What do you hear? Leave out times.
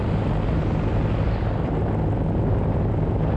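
Paramotor engine and propeller droning steadily in flight.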